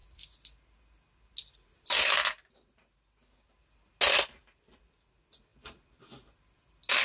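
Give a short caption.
Short pieces of scrap copper tubing clattering into a bowl, dropped in by the handful in several bursts of rattling metal.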